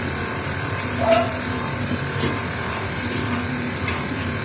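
Steady hum of a small electric motor, with a few light clicks and one short higher-pitched sound a little over a second in.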